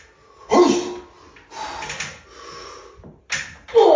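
A man's strained grunt about a second in, then hard breathing, as he does a weighted pull-up near his limit; a sharp click sounds near the end.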